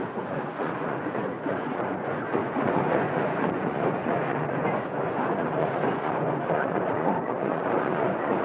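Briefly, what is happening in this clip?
Steam rack locomotive working hard up a steep rack incline at walking pace: a steady, dense exhaust roar with no separate beats.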